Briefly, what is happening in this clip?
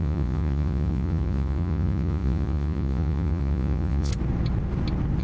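Steady road and engine noise of a moving car, heard from inside the cabin.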